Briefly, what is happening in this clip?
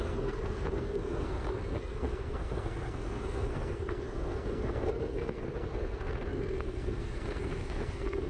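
Wind rushing over the microphone of a racing cyclist's camera at race speed: loud, steady wind noise.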